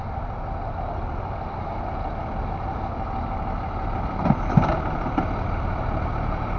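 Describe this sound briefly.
A vehicle engine idling with a steady low rumble and a faint steady hum.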